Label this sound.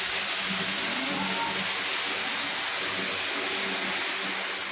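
background noise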